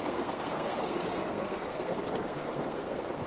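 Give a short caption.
A river flowing steadily: continuous, even water noise with no breaks.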